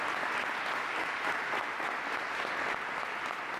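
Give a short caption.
Audience applause: a dense spread of clapping with some individual claps standing out.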